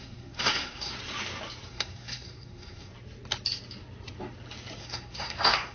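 Pokémon trading cards being flipped through by hand, one at a time: a series of short, irregular papery slides and flicks as each card is moved to the back of the stack.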